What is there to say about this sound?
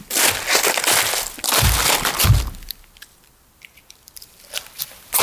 Sound effects > Human sounds and actions
walking in the forest (stereo)
Walking at moderate speed in the forest Location: Poland Time: November 2025 Recorder: Zoom H6 - XYH-6 Mic Capsule